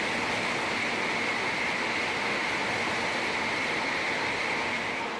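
Tokaido Shinkansen bullet train passing at high speed: a loud, steady rushing noise with a high tone running through it, easing off about four and a half seconds in as the train clears.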